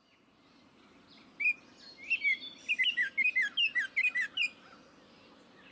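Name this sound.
songbird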